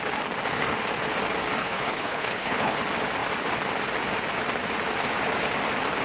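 Heavy rain pouring steadily onto grass and muddy ground in a summer thunderstorm downpour.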